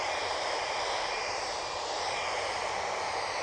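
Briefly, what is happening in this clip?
NOAA-15 weather satellite's APT downlink on 137.620 MHz heard through a handheld radio's speaker: a steady hiss carrying a constant high whistle, with a fainter whistle an octave above. The signal comes in strongly, a sign that the small antenna is receiving the satellite well.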